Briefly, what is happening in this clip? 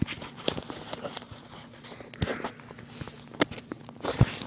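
Hand rummaging through a fabric bag: rustling cloth with scattered small clicks and knocks of objects inside.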